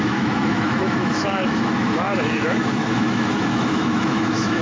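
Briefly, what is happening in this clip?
Waste-oil burner firing on vegetable oil into a converted gas water heater's burner chamber: a steady, even rushing noise with a constant hum, unchanging throughout, the oil flow set for a stable flame.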